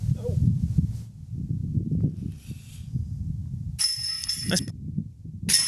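A disc golf disc striking the metal chains of a basket, the chains jingling and ringing for nearly a second, about three and a half seconds in; a second chain hit starts near the end.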